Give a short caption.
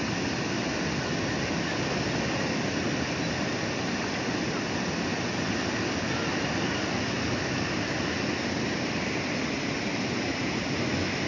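Floodwater pouring over a concrete weir and churning through the rapids below it.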